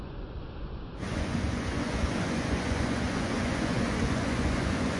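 Rainwater rushing down a small wooded valley as a temporary waterfall, a steady dense rush of water. About a second in it turns abruptly louder and fuller.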